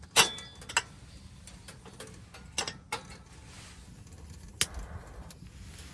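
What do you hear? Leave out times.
Handling an oil lantern's metal parts: irregular sharp clicks and clinks.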